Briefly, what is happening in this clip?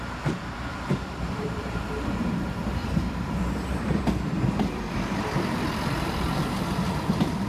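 Two coupled Class 158 diesel multiple units passing close by under power, their underfloor diesel engines running and the wheels clicking over the rail joints.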